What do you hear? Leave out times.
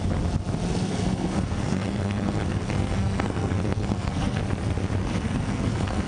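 DJI Phantom 2 quadcopter's four electric motors and propellers buzzing loud and close, heard from the camera mounted on the drone.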